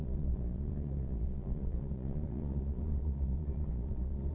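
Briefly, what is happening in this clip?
Airbus A321 cabin noise while rolling on the ground just after landing.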